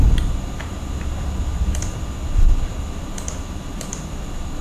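Computer mouse clicking several times, sparse sharp clicks with one close pair about three and a half seconds in. A low thump at the very start is the loudest sound, and a smaller one comes about two and a half seconds in.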